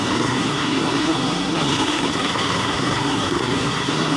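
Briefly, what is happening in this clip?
Auto rickshaw engine sound running steadily with a rapid putter.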